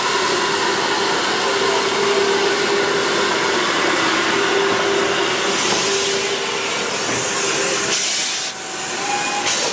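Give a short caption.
Steam locomotive, an LSWR Beattie 2-4-0 well tank, hissing steam that blows low around its cylinders, with a steady humming tone under the hiss.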